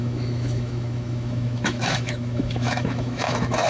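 Baseball cards being handled and set down in a cardboard box: several short rustles and soft taps in the second half, over a faint steady low hum.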